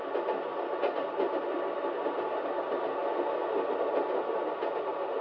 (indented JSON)
{
  "title": "Chianche, Avellino, Italy - train ride-contact mic",
  "date": "2012-07-20 16:19:00",
  "description": "The recording was made on the train between Benevento and Avelino, a rail line that was shut down in October 2012.\nThis recording was made with contact mics.",
  "latitude": "41.03",
  "longitude": "14.78",
  "timezone": "Europe/Rome"
}